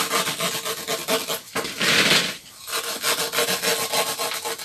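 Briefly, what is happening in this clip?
A knife cutting through the rubber of a car tyre along the bead, in repeated sawing strokes with short pauses between them, as the bead ring is cut away from the sidewall.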